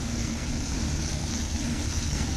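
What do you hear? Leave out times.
Steady rushing hiss of a pond's spray fountain, with a low rumble underneath.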